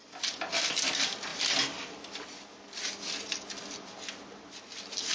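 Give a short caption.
Aluminium foil crinkling and rustling, with small clicks and rattles from the toaster oven's tray, as a cat noses and paws at chicken fingers on it. It comes in three bursts of crackling.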